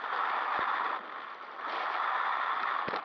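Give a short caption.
Onboard sound of an HPI WR8 Flux brushless electric 1/8 rally car driving fast over gravel.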